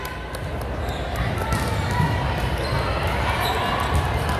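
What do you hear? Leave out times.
Indoor volleyball game in a large gym: voices calling out and chattering, with the thuds of the volleyball being hit and bouncing on the hardwood court.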